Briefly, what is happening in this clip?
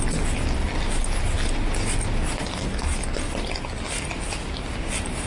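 Street ambience on a wet walk: footsteps on wet pavement over a steady low rumble of city traffic.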